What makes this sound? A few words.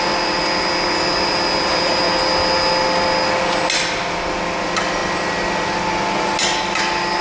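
die casting machine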